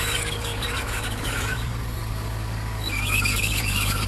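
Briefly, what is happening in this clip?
Komatsu D20P bulldozer's diesel engine running steadily under a high squeal and fast clatter from its steel tracks and running gear.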